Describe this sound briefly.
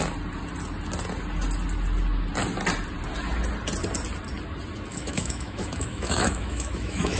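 Rummaging by hand in a fabric tool bag.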